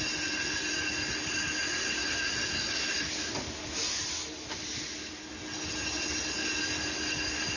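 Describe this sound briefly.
CNC lathe cutting a chamfer along a 30 mm-pitch helical groove in a spinning metal workpiece.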